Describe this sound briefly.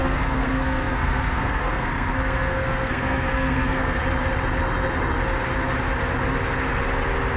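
Minimotors Dualtron Thunder electric scooter riding at a steady speed: a steady whine from its hub motors over a constant rumble of wind and road.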